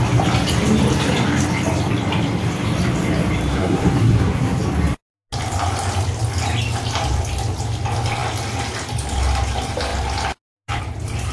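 Water running steadily from a tap, an even rushing hiss, cut to silence twice for a fraction of a second.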